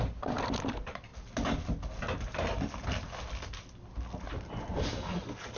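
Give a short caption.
Plastic and cardboard packaging being handled at close range: irregular crinkling and rustling with sharp clicks, and a brief tearing sound.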